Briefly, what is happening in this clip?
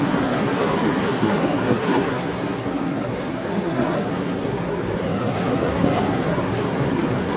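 Ocean waves breaking and washing ashore in a continuous surf that swells and eases slowly.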